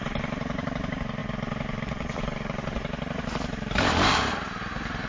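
Stihl FS 131 brush cutter with a metal saw blade, its small 4-MIX engine running steadily at low revs, then revving up briefly about three and a half seconds in.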